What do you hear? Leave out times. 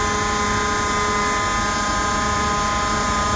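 Small CNC router spindle running at high speed and cutting a white foam block: a steady high-pitched whine made of several held tones over a hiss.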